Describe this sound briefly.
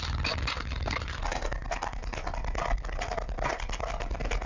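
A pair of 18-inch car-audio subwoofers playing heavy bass inside the car's cabin.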